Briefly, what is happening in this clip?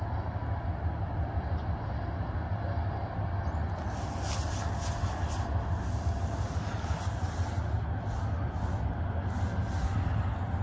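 Low, steady engine rumble from a bulk carrier ship passing on the river, heard across the water.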